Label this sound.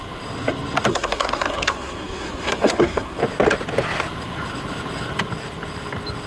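ignition switch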